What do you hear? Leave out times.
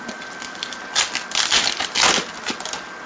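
Trading cards being handled and laid down on a tabletop.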